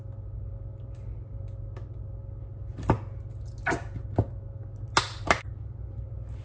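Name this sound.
spice shaker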